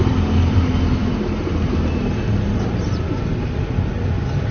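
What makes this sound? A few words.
pigeon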